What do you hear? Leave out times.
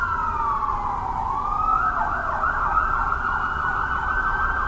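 Emergency vehicle siren.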